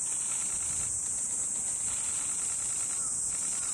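Steady, high-pitched drone of insects, unbroken throughout.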